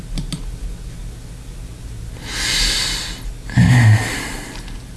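A man breathing out heavily twice in a row, the second a sigh with a little voice in it, about three and four seconds in. A few faint ticks come before it.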